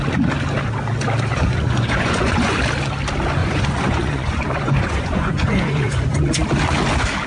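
A boat's motor running with a low, steady hum, with water noise and a few short knocks on the hull or deck.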